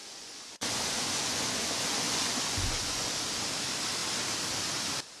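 Steady rush of a waterfall, a loud even hiss that starts abruptly about half a second in and cuts off abruptly near the end, with a brief low bump about two and a half seconds in. Fainter hiss on either side.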